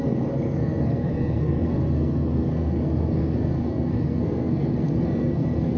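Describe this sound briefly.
Jet airliner's turbofan engines heard inside the cabin during the climb: a steady, even drone with a few steady humming tones on top.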